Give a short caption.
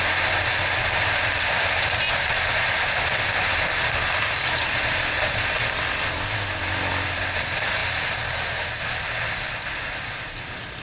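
Wind rush and road noise on a helmet-mounted camera at riding speed, with a faint low motorcycle engine hum that wavers in pitch underneath.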